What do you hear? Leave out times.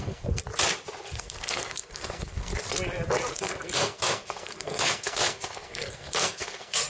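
Pistol shots fired in quick pairs and short rapid strings, about two dozen in all.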